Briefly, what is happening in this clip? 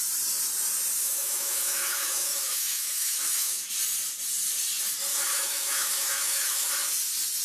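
Sauber Brilliance steam cleaner jetting steam with a loud, steady hiss.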